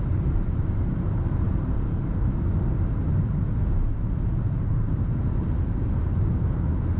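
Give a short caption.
Steady in-cabin road noise of a 2021 Perodua Ativa 1.0 turbo cruising on a highway: a low, even rumble from the tyres and road with the engine's hum beneath it.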